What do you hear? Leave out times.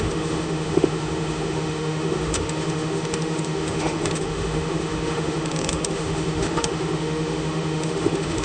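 Scattered small clicks, taps and rattles of hands handling small metal screws, a clear plastic cooling fan and a wooden case panel.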